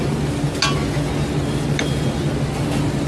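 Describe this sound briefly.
Metal ladle scraping and clanking against a wok as fried rice is stir-fried over a high flame, with sizzling.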